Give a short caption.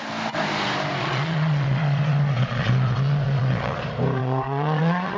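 Rally cars passing at speed one after another on a tarmac stage, each engine note climbing and dropping with hard acceleration and gear changes.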